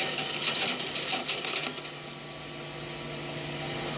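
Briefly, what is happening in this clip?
CNC lathe turning a metal shaft by conventional turning.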